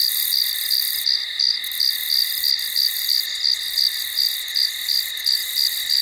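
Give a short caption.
Night ambience of crickets.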